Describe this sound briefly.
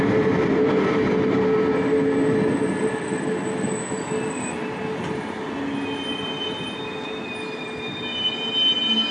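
SBB Re 460 electric locomotive hauling a train of double-deck IC2000 coaches past at speed. The rumble and rail noise grow to a peak as the locomotive passes, with a whine that falls in pitch.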